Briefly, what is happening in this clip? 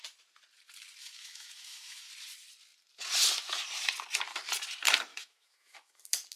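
Bubble wrap and packaging being handled and unwrapped by hand, crinkling and rustling.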